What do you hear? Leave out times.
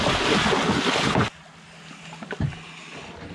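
Water splashing around a person's legs as he wades through a shallow creek towing a kayak, with wind on the microphone.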